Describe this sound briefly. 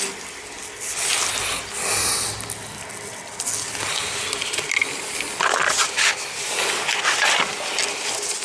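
Hands in nitrile gloves working a CV joint boot and its clamps: scattered clicks, rustles and light metal knocks as the boot clamp is crimped with clamp pliers, over a faint steady hum.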